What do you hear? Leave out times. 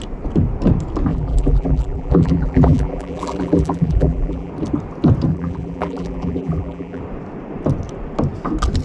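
Water lapping against a kayak's plastic hull, with irregular small knocks and crinkling as a fish in a plastic bag and the fishing line are handled.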